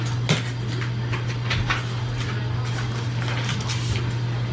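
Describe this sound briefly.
A steady low hum with a few light clicks and knocks scattered through it.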